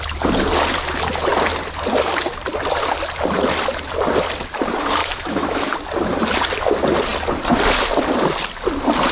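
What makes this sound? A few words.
water splashing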